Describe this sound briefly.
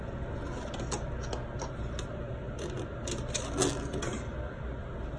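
Scattered light clicks and crinkles of a corrugated plastic drain hose and a roll of plumber's tape being handled as the tape is wound around the hose joint.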